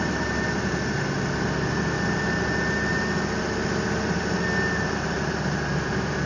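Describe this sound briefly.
Tuned Land Rover Defender Td5 five-cylinder turbodiesel running under way, with a steady high turbo whistle over the engine note.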